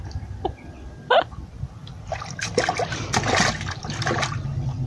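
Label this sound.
water splashing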